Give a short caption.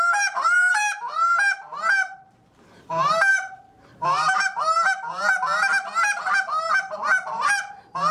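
Handheld goose call blown by a contest caller imitating geese. It starts with a few separate honks, each breaking sharply from a high note to a low one.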